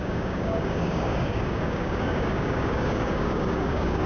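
Steady low rumble of motor vehicle and traffic noise, growing slightly louder.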